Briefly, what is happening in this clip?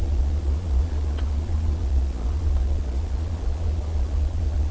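A steady low background rumble that never changes, with no other sound standing out.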